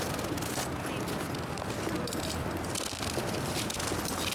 Hofvijver, Den Haag Ice Skating